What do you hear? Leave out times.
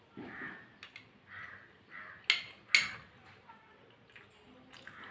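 Light handling of a glass serving bowl of banana pieces in sugar syrup: soft rustles and a few sharp clicks.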